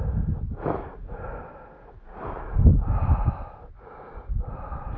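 A hillwalker breathing hard, a breath in or out about once a second, while wind buffets the microphone in rumbling gusts, the strongest a little under halfway.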